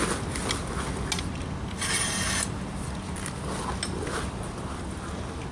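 Metal clicks and rattles of a cable catch pole being worked and its noose loosened to free a trapped opossum, with a short rasping burst about one and a half seconds in.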